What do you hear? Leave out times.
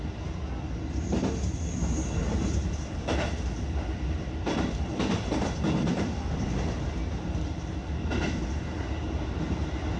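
Electric passenger train running at speed, heard from inside the driver's cab: a steady rumble of wheels on rail with a scattering of short clacks over rail joints.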